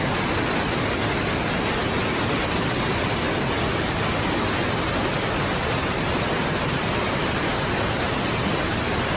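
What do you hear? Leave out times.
A mountain torrent rushing and cascading through a narrow rock gorge: a loud, steady, even rush of water.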